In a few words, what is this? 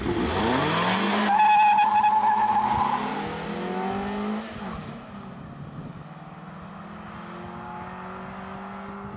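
car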